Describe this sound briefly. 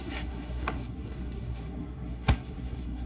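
Knife and raw chicken being handled at a kitchen counter: a few sharp knocks.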